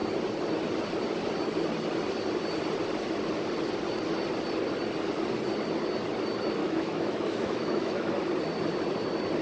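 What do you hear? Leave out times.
R188 subway train standing at the platform, its equipment giving a steady drone that stays at one level, with a faint steady high whine over it.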